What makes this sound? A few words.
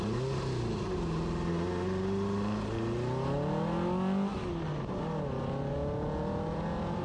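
car engine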